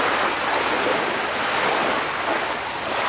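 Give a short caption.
Ocean surf: waves breaking.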